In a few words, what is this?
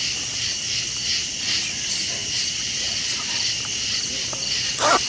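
insects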